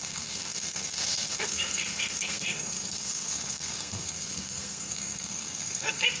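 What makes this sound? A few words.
duck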